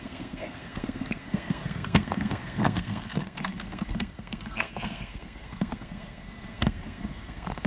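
Camcorder handling noise: irregular knocks, taps and rubbing close to the microphone as a crawling baby reaches for and grabs the camera.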